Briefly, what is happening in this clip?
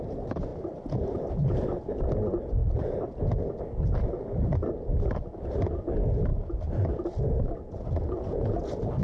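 Footsteps on a gravel trail covered with dry leaves, mixed with heavy rubbing and thumping from the camera swinging with each stride. Repeated low thumps and small crunching clicks run on without a break.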